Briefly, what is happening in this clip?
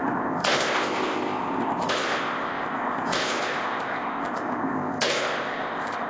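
Automatic rifle fire in an indoor shooting range. A few separate shots come first.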